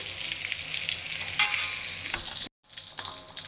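Vegetarian mock chicken pieces sizzling in hot oil in a steel wok while a metal spoon scrapes and scoops them out, the frying done. The sound drops out for a split second about two and a half seconds in.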